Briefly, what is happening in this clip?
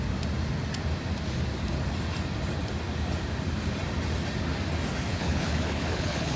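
CSX freight train rolling past at close range: a steady rumble and clatter of steel wheels on rail as covered hoppers and tank cars go by, with scattered clicks.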